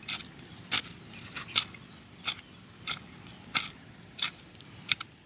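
A small flat hand tool scraping and chopping into soil in a steady digging rhythm, about nine strokes, roughly one every two-thirds of a second.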